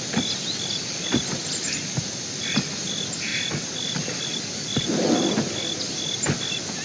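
Outdoor nature ambience: a high insect chirp repeating evenly about twice a second, with scattered faint bird chirps and occasional sharp clicks.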